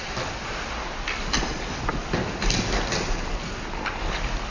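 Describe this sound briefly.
Ice hockey play: skate blades scraping and carving the ice, with the sharp clacks of sticks and puck scattered throughout and a steady rumble underneath.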